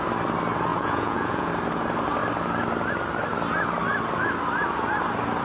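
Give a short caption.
Emergency vehicle sirens, more than one at once, wailing in slow rising and falling sweeps.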